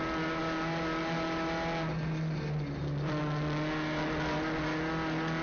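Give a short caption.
Renault Clio Sport race car's engine heard from inside the cabin under racing load. The pitch climbs through the revs and falls back several times as it changes gear and brakes for corners.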